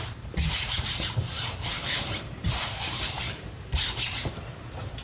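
Hands rubbing an adhesive silk-screen stencil flat onto a chalkboard to smooth out wrinkles and bubbles: a few soft swishing strokes, dying away in the last second.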